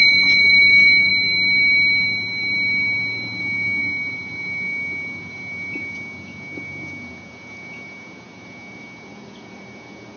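A struck metal prayer bell rings out as the chanting ends, its tone dying slowly away over about eight seconds with a slow, wavering pulse. Two faint ticks come near the end.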